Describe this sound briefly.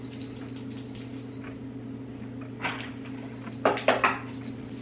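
Scattered knocks and clatters of household items being handled and set down in a closet.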